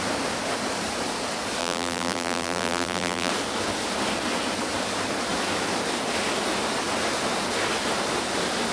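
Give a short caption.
Loud, steady rush of an underground stream or cascade in a cave passage.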